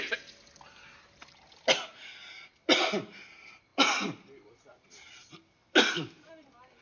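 A man coughing into his hand, about six separate coughs spread one to two seconds apart.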